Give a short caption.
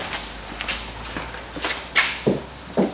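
A dampened dryer sheet being wiped over a car's rear window glass, with scattered footsteps and a few short scuffs and knocks.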